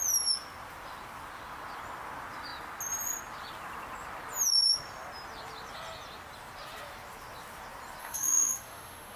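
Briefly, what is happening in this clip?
Songbird calls.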